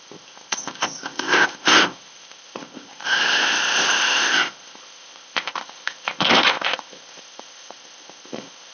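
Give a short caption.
Cordless drill boring a hole through the van's sheet-metal body for the camera wire.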